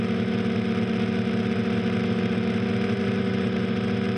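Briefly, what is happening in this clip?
Quadcopter's electric motors and propellers buzzing steadily, heard from on board.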